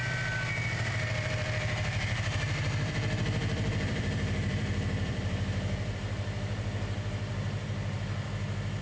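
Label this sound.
car engine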